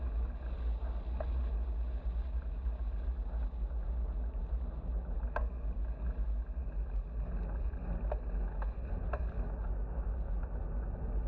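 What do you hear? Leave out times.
Steady low rumble of wind buffeting a bicycle-mounted action camera's microphone while riding, with occasional small clicks.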